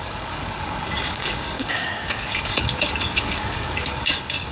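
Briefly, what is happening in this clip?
Charcoal briquettes clinking and scraping against a metal folding shovel and the stainless steel mucket's lid as coals are laid on top of the pot.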